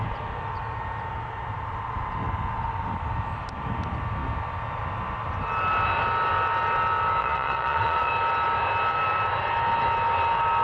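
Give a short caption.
Ilyushin Il-62's four rear-mounted jet engines running with a steady whine.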